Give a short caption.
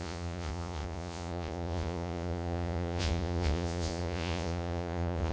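Interior road noise of a moving car: a steady low rumble of engine and tyres, with scattered small clicks and rattles.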